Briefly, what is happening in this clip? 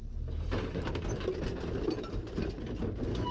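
Garbage truck engine running with a steady hydraulic whine as the cart tipper lifts a full recycling cart.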